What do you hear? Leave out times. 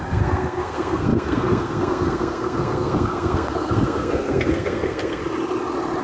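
Minibus engine idling with a steady hum.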